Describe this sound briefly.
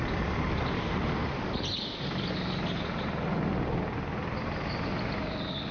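Go-kart engine running hard, heard from the driver's seat, with high-pitched tyre squeals coming and going several times as the kart is thrown through the corners.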